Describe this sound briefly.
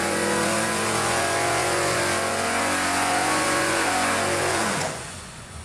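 421 cubic-inch small-block Chevy V8 running hard on an engine dyno.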